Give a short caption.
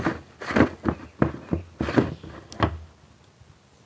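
Black plastic screw-on lid of a 250-litre plastic drum being twisted off by hand in short turns.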